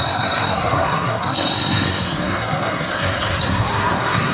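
Basketball game on a hardwood gym court: the ball bouncing and sneakers squeaking, two short high squeaks near the start and about halfway, over steady background noise from the hall.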